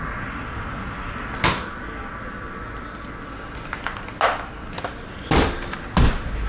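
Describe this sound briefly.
Scattered clicks and knocks of objects being handled on a desk over low room tone.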